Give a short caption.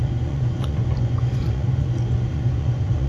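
Tin snips working through a strip of sheet metal: a few faint clicks as the blades bite, over a steady low hum.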